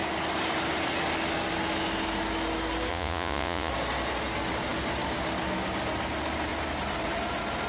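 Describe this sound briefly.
V/Line N Class diesel-electric locomotive, an EMD two-stroke V12, pulling a loco-hauled passenger train away from the platform. The engine runs under load with several whines climbing steadily in pitch as the train gathers speed, and a deep rumble builds as the carriages roll past.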